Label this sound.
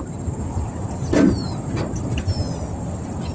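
water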